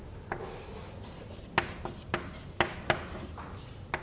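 Chalk on a blackboard as an equation is written: about five sharp taps of the chalk, with faint scratching strokes between them.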